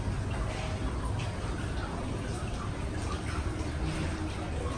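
Indistinct chatter of many people in a busy hall, a steady hubbub with a few faint clicks and clinks.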